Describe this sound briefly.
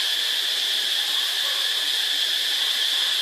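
Steady high-pitched hiss with a whining edge.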